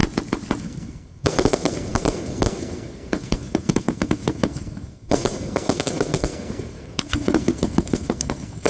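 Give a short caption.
A Morbius 150-shot firework cake firing.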